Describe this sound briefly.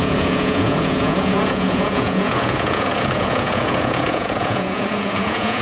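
Street-race cars, a Mustang among them, revving their engines while staged at the line, the pitch rising and falling again and again.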